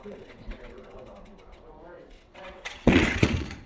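Mountain bike's rear freehub ticking rapidly as the bike is wheeled along, then a sudden loud burst of noise about three seconds in, under a second long.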